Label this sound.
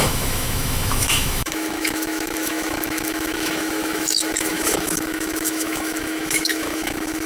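drawing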